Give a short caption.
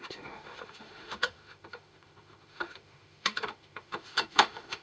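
Irregular sharp plastic clicks and taps as a perforated plastic mesh cover is pressed and snapped into place on a plastic terrarium lid.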